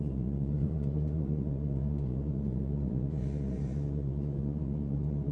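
Steady low hum inside a parked car's cabin, with a brief soft rustle about three and a half seconds in.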